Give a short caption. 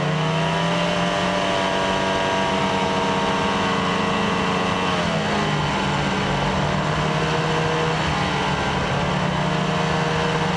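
Snowmobile engine running steadily at trail speed.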